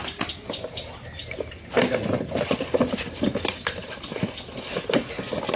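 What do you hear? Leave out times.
Handling noises of a plastic jar and a snake hook on dirt ground: scattered light clicks, taps and rustles.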